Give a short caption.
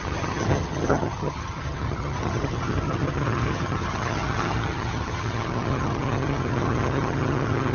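Scooter engine running steadily while riding, with wind rushing over the microphone.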